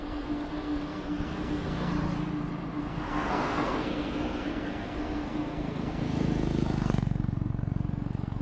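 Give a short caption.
Steady road and wind noise from a bicycle ride along a road.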